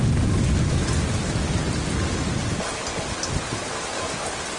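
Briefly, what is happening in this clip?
Steady thunderstorm rain.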